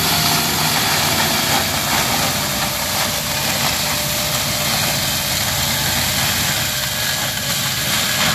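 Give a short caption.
ASV RT-120 compact track loader running under load, its diesel engine and drum mulcher head grinding pine wood and brush into chips. A whine slowly rises and falls in pitch over a steady engine note, and the chipping noise swells and eases as the head bites in.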